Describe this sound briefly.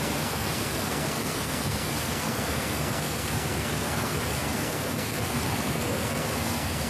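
Steady rush of running water churning into a pond.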